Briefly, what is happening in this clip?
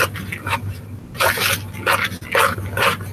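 A spoon stirring and scraping a crumbly mix of yellow cake mix, oats and melted butter in a plastic mixing bowl.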